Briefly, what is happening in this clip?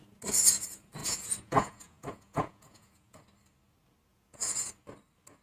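Stylus writing on a touchscreen display: a string of short strokes as digits are written out.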